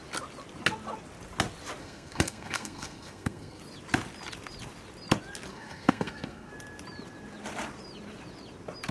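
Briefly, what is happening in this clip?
A long chopping knife striking a dry, rotting log, sharp irregular chops that splinter off wood chips.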